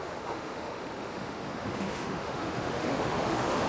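Sea surf breaking and washing among coastal boulders, a steady rushing that swells louder in the second half.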